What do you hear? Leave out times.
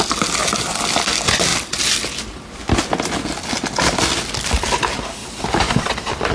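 Plastic wrap crackling and tearing as a cardboard trading-card box is unwrapped and opened, with rustling and light knocks as its foil card packs are handled.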